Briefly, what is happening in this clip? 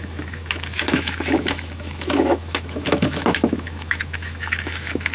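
Irregular light clicks, taps and rustles of a plastic sensor and its cable being handled on a wooden workbench, over a faint low steady hum.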